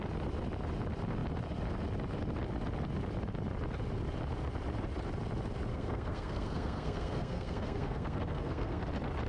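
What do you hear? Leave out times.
Motorcycle engine running while riding along at road speed, mixed with heavy wind buffeting on the microphone in a steady, loud rush.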